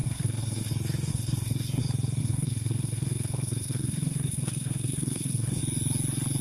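Night chorus of frogs and insects: a steady low pulsing drone of calling frogs, with insects chirring high and thin above it.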